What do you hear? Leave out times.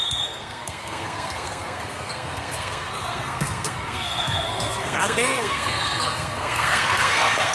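Din of a busy volleyball hall: players and spectators calling out across several courts, volleyballs being hit and bouncing, with short high shoe squeaks on the court floor, all echoing in the big hall.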